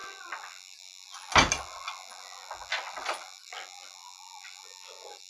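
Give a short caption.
A scattered series of knocks and thumps from a person moving about a small room and settling into an office chair.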